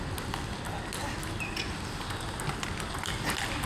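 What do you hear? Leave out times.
Table tennis ball clicking off bats and table during practice.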